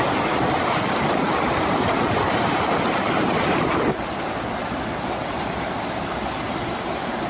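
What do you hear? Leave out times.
Muddy flash-flood water rushing over sand and rocks in a streambed, a steady rushing noise.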